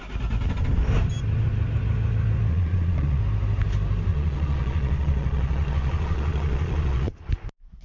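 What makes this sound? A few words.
engine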